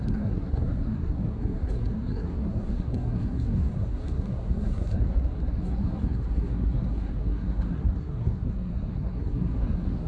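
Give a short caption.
Cabin noise of an Airbus A320 landing: steady engine and airflow noise on final approach.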